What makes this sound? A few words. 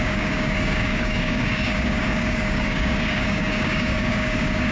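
freight train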